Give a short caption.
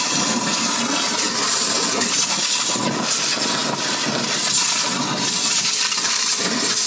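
Wet vacuum sucking a shallow layer of bilge water out of a boat's bilge, the motor running steadily with a faint whine as water and air are drawn up the hose.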